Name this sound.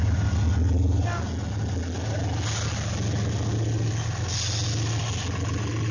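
diesel locomotive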